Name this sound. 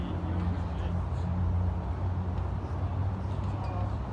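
ambient noise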